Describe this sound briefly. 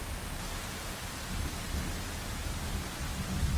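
Thunderstorm.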